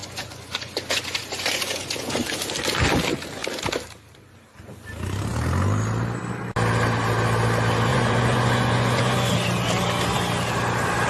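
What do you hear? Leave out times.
Snow-laden spruce being felled: wood cracking and branches snapping as the tree gives way.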